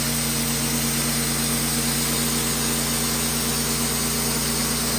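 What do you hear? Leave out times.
Wood-Mizer LT15 band sawmill: the gas engine idles.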